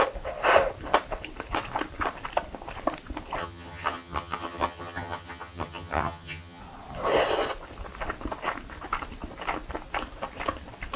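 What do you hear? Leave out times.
Close-miked chewing of a mouthful of cheesy carbonara buldak fried rice: many quick, irregular mouth clicks and smacks.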